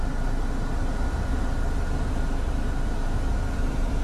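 Car engine and road noise heard from inside the cabin: a steady low rumble.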